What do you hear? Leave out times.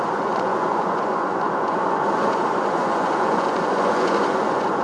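Steady rumble of road and engine noise inside a moving vehicle.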